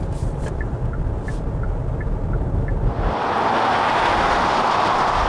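Low, steady road rumble inside a moving SUV's cabin. About three seconds in it gives way to the 2020 Kia Sorento driving past outside, its tyre and engine noise swelling and then fading.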